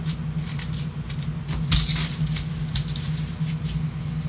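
Football trading cards being shuffled and flicked through by hands in nitrile gloves: quick, irregular light clicks and rustles of card stock over a steady low hum.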